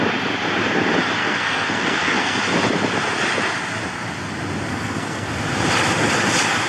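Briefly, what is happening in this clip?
Steady engine noise from a passenger airliner passing nearby, with wind buffeting the microphone.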